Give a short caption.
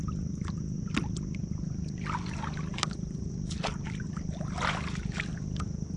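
Water sloshing and splashing in short, scattered bursts around a person wading chest-deep and working underwater, over a steady low rumble and a thin steady high tone.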